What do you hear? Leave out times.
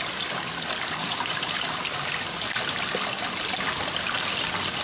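Shallow river water flowing and trickling steadily over stones.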